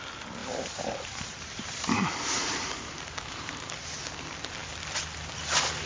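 Rain pattering on a tent's nylon rainfly, heard from inside the tent, with the fabric rustling and scattered ticks of drops as someone shifts about within it.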